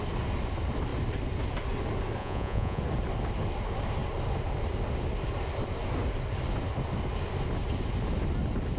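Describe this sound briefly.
A passenger train running along the track, heard from the coach side: a steady rumble of wheels on rails with a rush of air.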